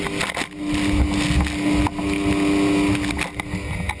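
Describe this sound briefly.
Outboard motor running hard, pushing a flat-bottom tunnel-hull boat, with its pitch wavering, over a constant rush of water spray and splashing at the hull.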